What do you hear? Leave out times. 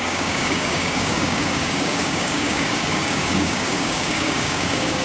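Heavy rain pouring down on trees and foliage.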